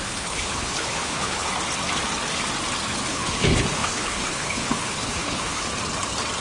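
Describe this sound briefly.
Water trickling and running steadily, an even splashing hiss.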